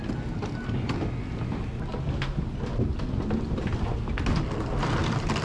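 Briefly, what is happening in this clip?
A moving escalator gives a steady low rumble. Footsteps and the wheels of a rolling suitcase add scattered clicks.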